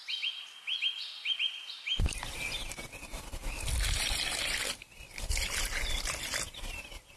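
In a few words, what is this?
bird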